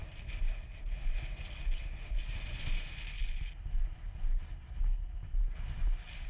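Wind buffeting the microphone of a body-mounted action camera on a moving person: a heavy, uneven low rumble that keeps swelling and dropping, with a thin high hiss that fades about halfway through.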